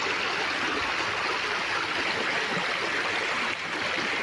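Shallow stream running over rocks at an old weir, a steady rushing burble of water.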